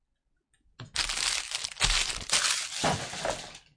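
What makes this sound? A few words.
card pack wrapper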